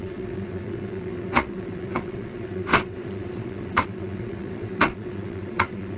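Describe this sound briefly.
A cleaver chopping roast pork on a chopping board.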